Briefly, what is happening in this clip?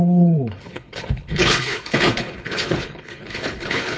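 Plastic parts bags crinkling and rustling, with small clicks of parts knocking together, as hands rummage inside a cardboard box.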